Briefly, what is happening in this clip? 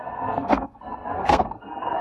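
Jeep JK crawling over a rocky dirt trail: tyres and chassis crunching and scraping on rock.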